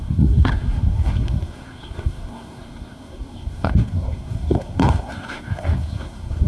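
A Border Collie playing with plastic flying discs: a few short, sharp snaps and clicks, most of them clustered around its leaping mid-air catch, over wind rumbling on the microphone.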